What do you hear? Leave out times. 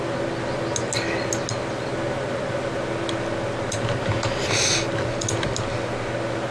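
Scattered clicks of a computer mouse and keyboard at a desk.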